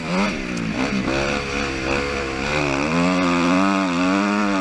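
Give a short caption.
Dirt bike engine heard on board, revving up and falling back again and again as the throttle is worked and gears change around a motocross track.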